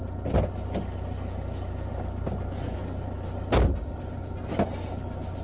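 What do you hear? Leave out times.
Car door and seat thumps as the driver climbs into a Suzuki car.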